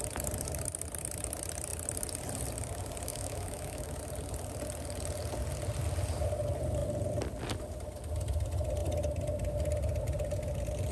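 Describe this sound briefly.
Motorcycle riding at road speed in a group of Harley-Davidson touring bikes: a steady low engine drone mixed with wind and road noise.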